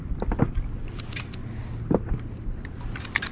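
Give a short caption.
Small inflatable boat on the sea: a steady low rumble of water and wind, with scattered short knocks and clicks.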